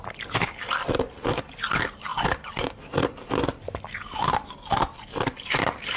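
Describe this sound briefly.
Close-miked crunching and chewing of ice: soft freezer frost and frozen red ice domes bitten in quick, crisp strokes.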